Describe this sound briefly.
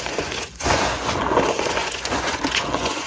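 Soft gym chalk and cornstarch being crushed: a dense, crunchy crackle with frequent sharp cracks, broken by a few brief gaps.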